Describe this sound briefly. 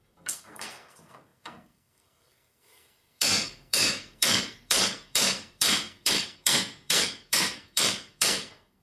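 A hammer beating on the handle of a wrench, metal on metal, to drive a seized bolt on a truck camper's roof-lift mount; the bolt is wedged because the frame around it is deformed. Scattered clanks of the tools come first.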